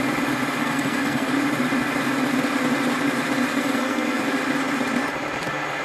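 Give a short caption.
Metal lathe running with a steady whine of several tones while a twist drill in the tailstock bores into the spinning workpiece.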